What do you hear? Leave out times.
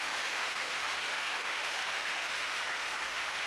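Congregation clapping in steady applause.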